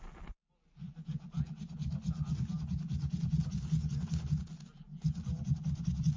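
A knife blade scraping with quick, repeated strokes, a brief pause about four and a half seconds in. The scraping is part of getting a small campfire going.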